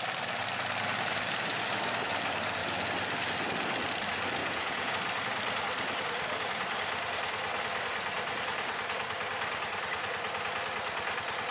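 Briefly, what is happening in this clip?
Single-cylinder diesel engines of racing two-wheel walking tractors running with a rapid knocking beat.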